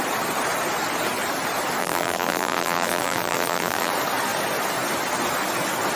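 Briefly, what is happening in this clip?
Stream water running over rocks, a steady rushing.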